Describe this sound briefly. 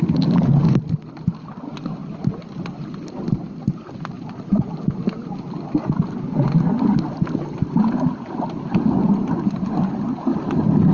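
Underwater sound picked up by a submerged camera: a muffled low rumble of moving water with frequent sharp clicks and crackles.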